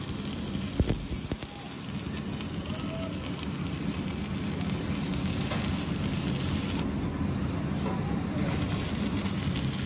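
Electric arc welding on a steel tank fitting: the arc crackles and sizzles steadily. A single sharp click comes about half a second in.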